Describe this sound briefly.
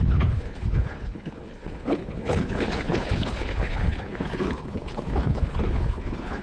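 Mountain bike riding down a dirt forest trail: tyres rolling over dirt and roots, the bike rattling and clattering over bumps, with wind rushing over the microphone.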